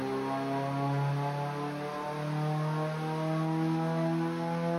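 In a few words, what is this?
car engine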